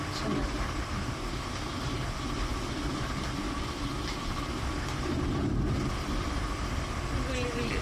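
Steady background noise with faint, distant voices, and a low rumble that swells and fades about five and a half seconds in.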